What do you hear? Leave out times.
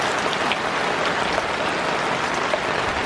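Steady rain falling, an even hiss of drops on the ground and surfaces that begins suddenly at a cut and holds level.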